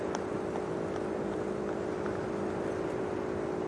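A steady low hum on two close pitches, holding even throughout, over faint outdoor background noise.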